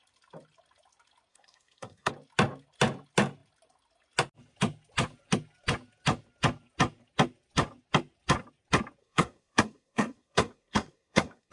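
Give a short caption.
Small hammer striking wooden boards while building a nest box.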